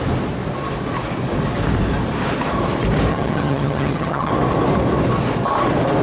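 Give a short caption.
Bowling alley din: balls rolling down wooden lanes with a steady rumble, and pins clattering now and then from many lanes at once, over the running pinsetter machinery. A steady whine runs through it all.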